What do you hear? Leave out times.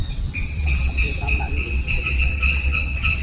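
Outdoor ambience.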